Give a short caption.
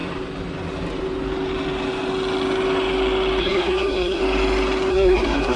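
Knocks and rattles of branches being handled at an electric garden shredder.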